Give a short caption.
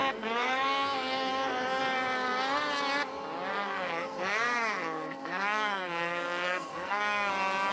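Snowmobile engine revving.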